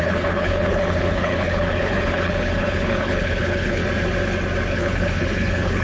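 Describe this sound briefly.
A vehicle engine running steadily at constant speed, a low, even drone with no revving.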